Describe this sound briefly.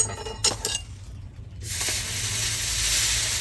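Hot steel knife blade quenched in a water trough, hissing and sizzling in several bursts as it is dipped and lifted again.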